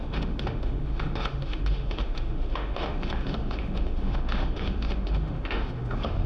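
A tarot deck handled by hand, the cards sliding and flicking against each other in an irregular run of soft clicks.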